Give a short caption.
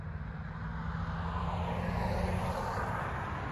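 Road traffic on a multi-lane road: vehicles driving past, their tyre and engine noise swelling and fading.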